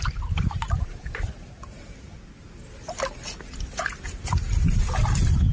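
Shallow muddy water sloshing and splashing as a hand net on a bamboo pole is pushed through it, loudest in the last two seconds.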